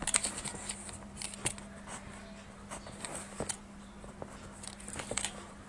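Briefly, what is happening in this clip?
Pencil scratching on paper in short, irregular hatching strokes, with sharp ticks as the point strikes the sheet. A faint steady hum runs underneath.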